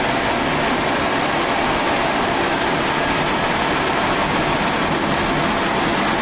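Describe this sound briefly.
Inside a rubber-tyred Marseille metro train.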